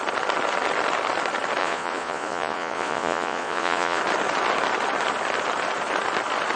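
Quadcopter drone in flight, heard from a camera right under its spinning propellers: a steady, dense rushing noise from the rotor downwash blowing over the microphone.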